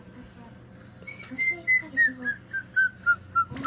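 A person whistling a run of short, clear notes that step down in pitch, about three or four a second, starting after about a second. There is a brief click near the end.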